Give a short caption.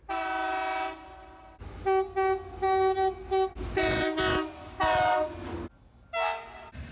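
Electric multiple-unit passenger trains sounding their horns.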